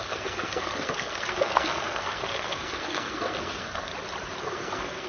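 Shallow stream water running and trickling steadily, with small scattered splashes.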